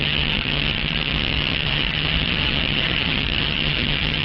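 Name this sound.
spray gun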